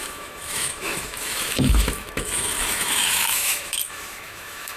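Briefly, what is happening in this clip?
Metal spatula scraping and stirring fried potato cubes and green chillies around a dark metal pan.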